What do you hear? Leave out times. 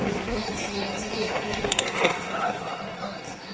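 Small birds chirping in short repeated swooping calls over a quiet outdoor background.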